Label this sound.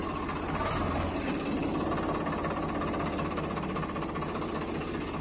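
tractor engine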